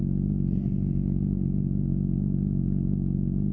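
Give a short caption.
Honda CBR600RR inline-four running through a Two Brothers aftermarket exhaust.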